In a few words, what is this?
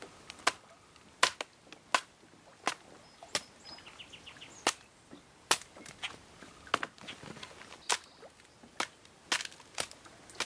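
wood chopping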